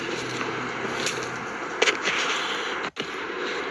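Steady outdoor background noise with a few faint ticks and a low hum that fades out before the halfway point, cut off by a brief dropout to silence a little after three seconds in.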